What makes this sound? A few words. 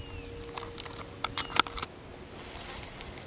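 trolling motor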